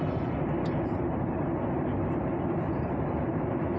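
Airliner cabin noise in cruise flight: a steady drone of engine and rushing air, with a constant low hum running through it.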